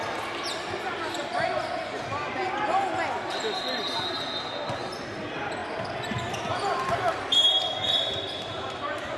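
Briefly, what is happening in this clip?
Live basketball game sound in an echoing gym: indistinct voices of players and spectators, a basketball bouncing on the hardwood floor, and brief high sneaker squeaks on the court.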